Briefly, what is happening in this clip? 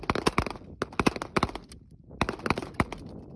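Several M17 9mm pistols firing rapidly at once, shots overlapping into a dense crackle of gunfire.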